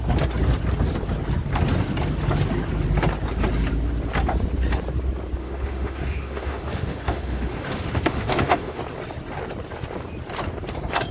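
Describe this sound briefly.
Maruti Suzuki Gypsy driving off-road over rough ground: a low rumble with wind on the microphone and frequent knocks and rattles.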